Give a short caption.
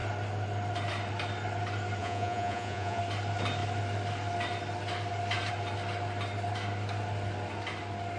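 Milking machine in a double-10 milking parlour running: a steady low hum with a steady whine above it, and frequent short, sharp clicks.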